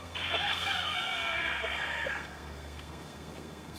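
A rooster crows once, a single crow of about two seconds, starting just after the beginning.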